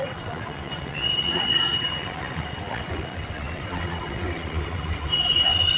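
Freight train of open hopper wagons rolling slowly with a steady low rumble, and a high-pitched wheel squeal that rises twice for about a second each, once early and once near the end.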